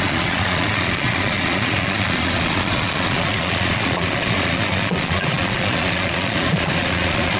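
Diced onions and bell peppers sizzling in hot oil in a non-stick pan with a steady hiss while being stirred with a wooden spoon, with a few sharp ticks from about three and a half seconds in.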